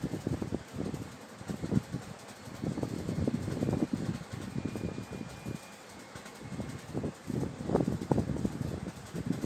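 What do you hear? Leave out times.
Irregular rumbling and rustling noise of moving air buffeting the microphone.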